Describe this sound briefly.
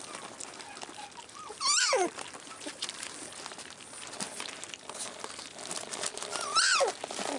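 Rough collie puppies, about three weeks old, lapping and smacking at soft food in a metal feeding dish, with newspaper crinkling under their feet.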